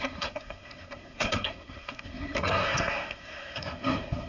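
Hand tools clicking and knocking on metal as a socket wrench with an extension is worked onto the bolts of an ATV winch, with one sharp knock about one and a half seconds in and a short rasping, ratchet-like stretch near the middle.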